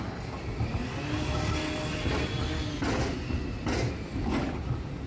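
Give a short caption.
Street sound as B2-class tram 2055 passes through the level crossing.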